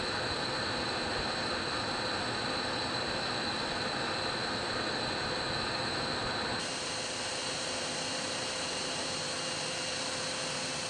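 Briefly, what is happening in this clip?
Blown film extrusion line running: a steady machine noise with a constant high whine and lower hum over a rush of air.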